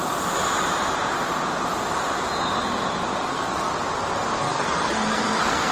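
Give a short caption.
Rubber-tyred Montreal Metro train starting to pull out of the station.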